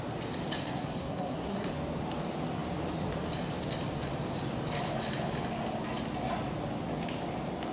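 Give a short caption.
Dogs eating from stainless steel bowls on a tile floor: the metal bowls clink and scrape as they eat, in a steady run of irregular small clicks.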